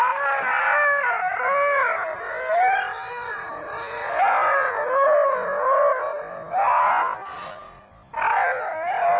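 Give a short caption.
A frightened dog yelping, whining and howling: a string of high, wavering cries with short gaps.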